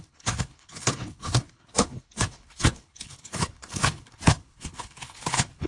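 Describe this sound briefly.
Plastic stretch wrap being slit with a box cutter and torn off furniture: a quick series of sharp ripping strokes.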